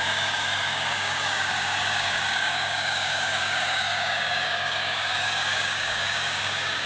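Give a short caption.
Pressure washer spraying snow foam through a foam cannon: a steady, loud hiss of spray over the low hum of the washer's pump motor.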